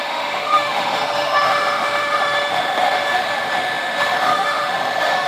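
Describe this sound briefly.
Homebuilt CNC router carving a wood sign in a long raster pass: the router motor runs with a steady whine over the noise of the bit cutting.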